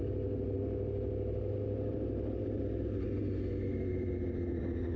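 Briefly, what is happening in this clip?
Motorcycle engine running steadily while riding, heard from on the bike.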